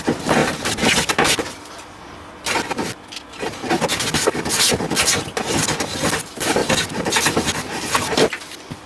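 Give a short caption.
Wood shavings being swept by hand across a chipboard bench top: a dry, rough brushing.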